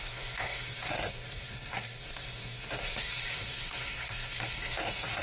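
Prawns, onion and chilli sizzling in a wok, stir-fried with a spatula that scrapes and knocks against the pan about once a second over a steady frying hiss.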